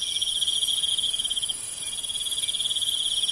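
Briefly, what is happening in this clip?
Jungle ambience.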